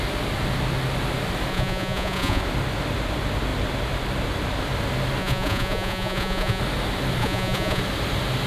düsseldorf, data center
noise of servers and aircons in data center. international exchange point for internet traffic.